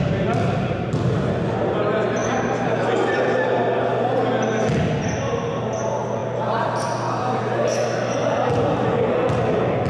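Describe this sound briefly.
Echoing gym sound of a basketball game: players' voices and shouts ringing in a large hall, with a basketball bouncing on the hardwood floor, over a steady low hum.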